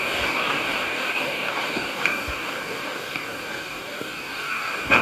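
Remote-canister backpacking stove's burner hissing steadily, then dying away gradually as it is turned off at the canister. A short knock near the end.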